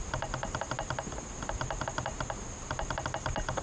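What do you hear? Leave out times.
Honeybees buzzing close around an open hive in irregular bursts, with a rapid rattling flutter. A steady high-pitched insect trill runs behind them.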